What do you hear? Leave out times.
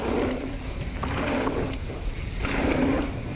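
Mountain bike rolling down a dirt trail: wind and tyre rumble build as it gathers speed.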